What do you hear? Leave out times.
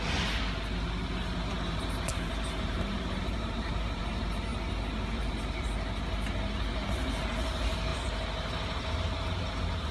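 Range Rover Sport 3.6 TDV8 twin-turbo V8 diesel idling steadily, heard from inside the cabin.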